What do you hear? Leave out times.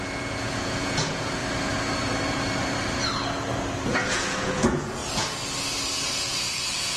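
A Haas VF-6 CNC vertical machining center running through a test program: a steady mechanical hum and whine, several sharp clunks of the carousel tool changer and axis moves, and two long hisses of air.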